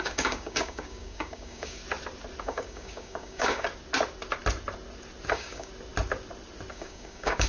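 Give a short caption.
Irregular clicks and knocks of the plastic housing and small parts of a Bissell PowerForce Bagless upright vacuum being handled and fitted together, some of them sharp taps. A screwdriver is being handled among the parts.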